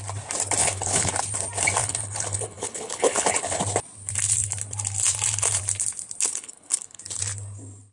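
Cardboard shipping box wrapped in packing tape being torn open and pulled apart by hand: irregular ripping and crinkling of cardboard, with a short pause about four seconds in, stopping shortly before the end.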